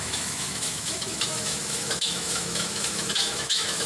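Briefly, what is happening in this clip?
Egg and rice sizzling in a hot steel wok for nasi goreng. A metal wok spatula scrapes and knocks against the wok many times as the food is stir-fried.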